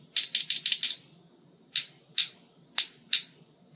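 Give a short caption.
A loose LEOBOG Graywood V4 linear keyboard switch with an all-POM housing being pressed between the fingers, its stem clacking crisp and clear.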